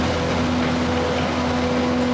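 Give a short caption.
Skid steer loader's engine running steadily while it handles hay bundles, with a couple of short knocks.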